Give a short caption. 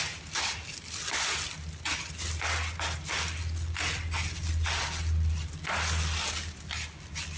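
Clear plastic food glove crinkling and rustling as a gloved hand shapes a chicken-filled glutinous rice ball and rolls it in breadcrumbs.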